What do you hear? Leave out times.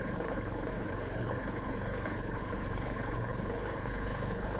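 Suzuki DR650's single-cylinder engine running at a steady, unchanging speed.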